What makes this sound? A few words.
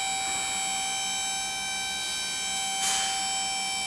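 pallet changer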